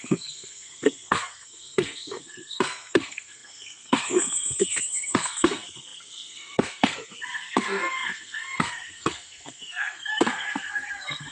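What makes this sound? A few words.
chopping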